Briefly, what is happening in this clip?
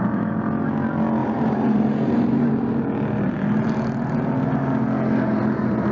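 Street stock race cars' V8 engines running hard at racing speed as a pack of cars goes past on the dirt oval. The sound is loud and steady, with the pitch bending slightly as the cars pass.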